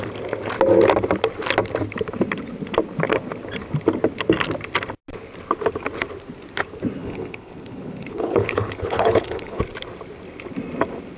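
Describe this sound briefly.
Underwater sound through a submerged camera: water rushing and bubbling around it in loud surges, with many small clicks throughout.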